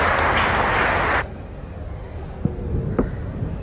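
Cricket crowd applauding a departing batsman, cut off suddenly about one and a half seconds in. Quieter ground ambience follows, with a single sharp knock a little after three seconds.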